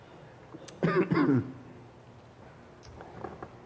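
A person clears their throat once, a short two-part sound about a second in. Faint clicks and rustling follow near the end.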